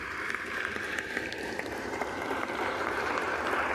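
Applause from House members in the chamber: many hands clapping in a dense, steady patter that grows slightly louder as it goes.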